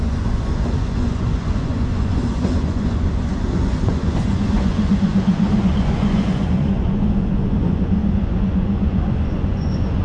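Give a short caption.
Passenger train running along the track: a steady rumble of wheels on rails with the clickety-clack of rail joints.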